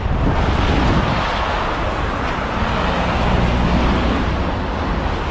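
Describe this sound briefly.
Steady noise of city road traffic, mixed with wind buffeting the microphone.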